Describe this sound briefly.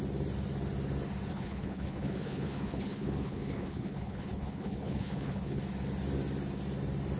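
A sailing yacht's inboard engine running steadily under way, a low even drone with a constant pitch.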